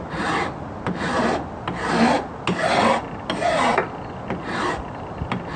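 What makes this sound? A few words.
hand file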